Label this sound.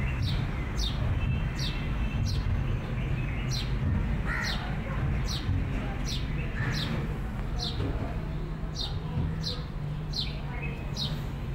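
bird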